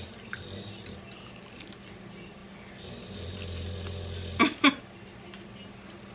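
A dog begging for food at the table, giving two short whining yelps about four and a half seconds in.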